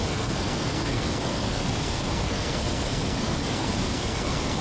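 Steady rush of ocean surf and shallow seawater washing over the sand, even and unbroken.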